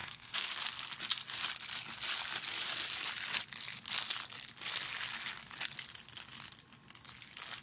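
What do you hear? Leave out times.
Clear plastic bags of plastic miniatures being handled and pulled from a cardboard box, crinkling irregularly.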